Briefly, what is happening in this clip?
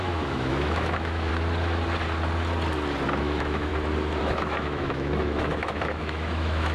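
Snowmobile engine running as it tows a wooden sled along a snowy trail, heard from the towed sled.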